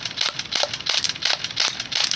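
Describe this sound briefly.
Airgun firing steel BBs in rapid succession.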